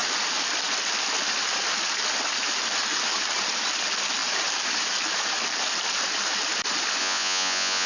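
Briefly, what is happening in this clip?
Henri Studio three-tier Renaissance fountain running: water spilling off the scalloped tiers and splashing into the basin below, a steady bright splashing with little low end.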